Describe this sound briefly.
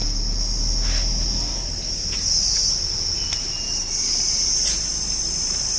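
Insects droning steadily at a high pitch, with a few faint clicks.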